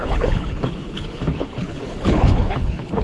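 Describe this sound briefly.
Water slapping and sloshing irregularly against the hull of a small fishing boat, with low wind rumble on the microphone.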